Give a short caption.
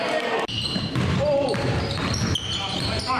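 Live basketball game in a gymnasium: the ball bouncing on the hardwood court among players' footwork, with players' voices calling out, all echoing in the large hall.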